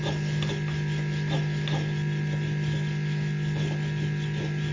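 Steady low electrical hum, with a few faint soft taps from handling in the kitchen.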